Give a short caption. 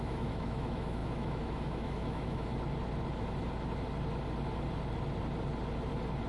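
MAN Lions City Euro 6 city bus's diesel engine idling steadily while the bus stands, heard from inside the passenger cabin.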